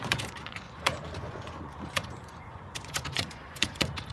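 Irregular sharp clicks and taps, several a second, of racing pigeons pecking and stepping on a loft roof.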